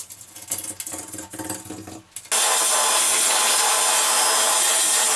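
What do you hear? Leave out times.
Hand grout removal tool scraping out the grout between shower tiles in short, irregular strokes.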